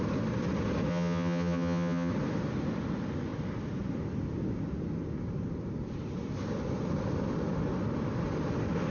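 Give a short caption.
Surf breaking and wind buffeting the microphone, with the twin outboard motors of a ski boat running under throttle as it powers out through the waves; one motor is, by the onlooker's ear, not sounding nice.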